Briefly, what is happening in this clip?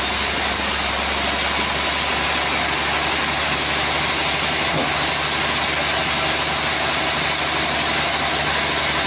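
Band sawmill running steadily, its band blade sawing through a trembesi (rain tree) log over the constant drone of the mill's drive.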